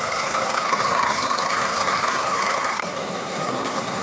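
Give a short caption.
Model Class 20 diesel locomotive and its coaches running along model railway track: a steady rattling rumble of wheels on the rails. Over it is a thin high whine that slides down in pitch, and the sound changes abruptly several times.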